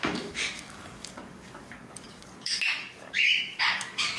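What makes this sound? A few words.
parrot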